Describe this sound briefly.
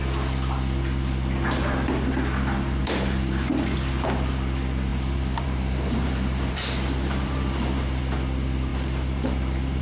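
Plastic cheese moulds knocking and clattering as a Gouda curd is lifted out of its mould and set back in with a net for pressing, over a steady low hum.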